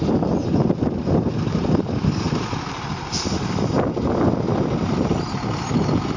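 1996 International 8100 single-axle truck's diesel engine running as the truck rolls slowly toward the microphone, with wind buffeting the mic. A short hiss of air comes about three and a half seconds in.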